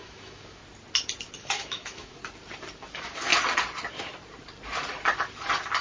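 Makeup products being rummaged through and picked up: irregular light clicks, knocks and rustling, starting about a second in.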